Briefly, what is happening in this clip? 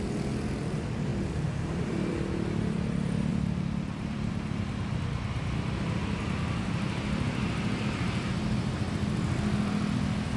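Steady city road traffic: cars and motorcycles passing on a multi-lane road, a continuous rumble of engines and tyres, with engine hum swelling and easing as vehicles go by.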